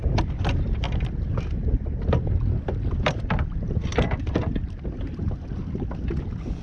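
Wind buffeting the microphone on a kayak at sea, a steady low rumble, with water slapping and splashing irregularly against the hull.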